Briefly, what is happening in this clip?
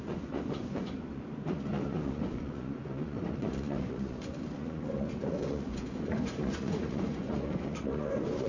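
Kintetsu limited express train running at speed, heard from inside the passenger car: a steady rumble with scattered irregular clicks of the wheels passing over rail joints.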